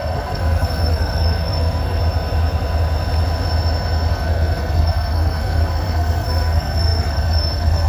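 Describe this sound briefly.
EMD diesel locomotives running in a rail yard: a steady low rumble.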